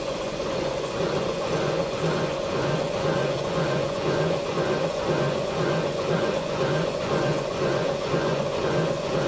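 1A616 lathe's spindle motor, driven directly by a frequency converter, running under heavy load while a tool cuts across a steel disc. A steady tone with a lower hum that swells and fades about one and a half times a second; the motor is straining hard under the cut.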